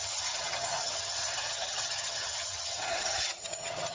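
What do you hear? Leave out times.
Vertical belt sander running with a one-eighth-inch aluminum bar pressed against the belt, grinding down the bandsaw-cut edge in a steady, hissing grind.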